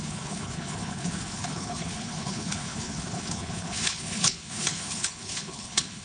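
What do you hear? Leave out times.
Metal spoon scraping and tapping as raw ground meat is scooped from a plastic tray into a stainless steel pot and stirred in with frying onions.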